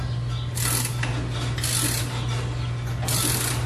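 A ratchet clicking in three short strokes, about a second to a second and a half apart, as it turns the forcing screw of a Powerbuilt strut spring compressor to compress a coil spring on a strut. A steady low hum runs underneath.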